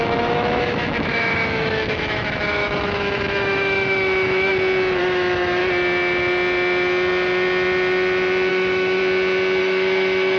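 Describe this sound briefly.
Motorcycle engine running hard at high revs, heard from the bike itself at speed.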